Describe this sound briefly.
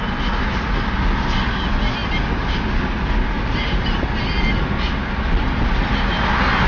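Road and engine noise inside a small Smart car's cabin at highway speed, a steady rumble.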